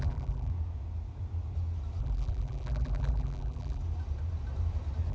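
Deep, loud, steady rumble of the Mirage's artificial volcano show as its fire erupts, with a brief rising whistle just at the start.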